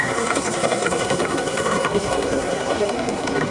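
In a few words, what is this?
steam locomotive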